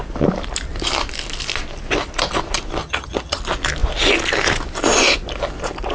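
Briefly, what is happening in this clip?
Close-up eating sounds of someone biting into and chewing a pork knuckle: a dense, irregular run of short wet mouth clicks and bites.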